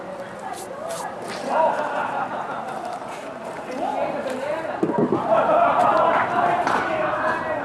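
Wooden hive boxes knocking as they are handled and set back in place, loudest in a quick cluster of knocks about four and a half seconds in, with indistinct talk underneath.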